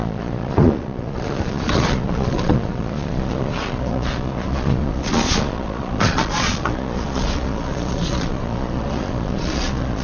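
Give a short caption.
Pizza-shop kitchen at work.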